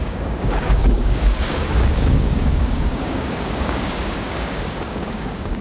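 Ocean waves washing in, a rushing noise that swells about half a second in with a deep rumble, then eases.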